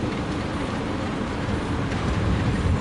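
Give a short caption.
Steady, low outdoor rumble with no distinct events, holding at an even level throughout.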